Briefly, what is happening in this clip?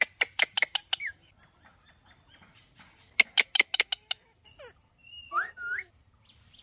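Rose-ringed (Indian ringneck) parakeets calling. First come a few single harsh calls that fall in pitch.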